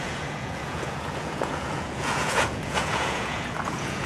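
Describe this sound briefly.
Wind rumbling on the microphone.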